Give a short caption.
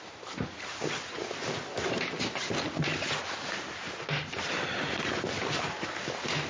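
Footsteps on a hard floor and rustling handling of a cloth handbag.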